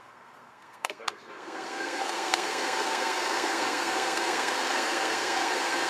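Two sharp button clicks on a DSR Industrial Series battery charger, then the charger's cooling fan spins up within about a second to a loud, steady whoosh as it starts charging.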